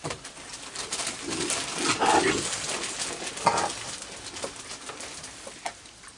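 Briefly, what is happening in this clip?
Raccoons feeding on marshmallows on a wooden deck: scattered small clicks and taps of chewing and paws on the boards, with soft cooing churrs from the raccoons.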